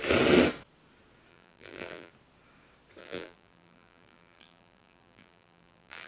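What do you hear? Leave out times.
A person slurping instant ramen noodles up from chopsticks.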